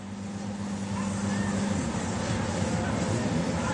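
Off-road vehicle engine running hard as it pushes through the mud pit. It holds a steady drone for about two seconds, then turns rougher and noisier as the vehicle bogs down in the mud.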